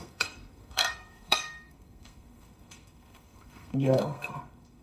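Metal spatula and knife clinking against a ceramic plate while cutting a chicken nugget: four sharp ringing clinks in the first second and a half. A short burst of a voice about four seconds in.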